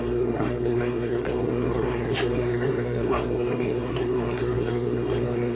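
Close-up eating sounds: chewing, wet mouth clicks and smacks as rice and mutton curry are eaten by hand, with a sharper click a little before the middle. A steady low electrical hum runs underneath.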